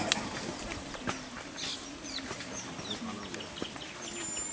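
Outdoor ambience of birds chirping and whistling, with scattered small clicks and knocks.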